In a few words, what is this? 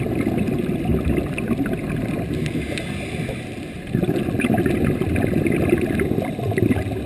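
scuba bubbles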